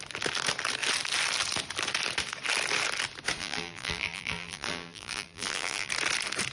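Plastic wrapper of a Chupa Chups lollipop crinkling and crackling in a dense run of small snaps as it is handled and opened, with a short pause a little after four and a half seconds in.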